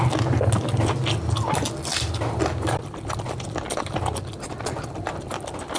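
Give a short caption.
Close-miked eating sounds: a man chewing curry and rice with wet, irregular mouth clicks and lip smacks.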